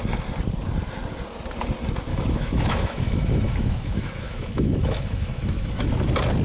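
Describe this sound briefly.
Mountain bike ridden over dirt singletrack, picked up by a bike-mounted or body-mounted action camera.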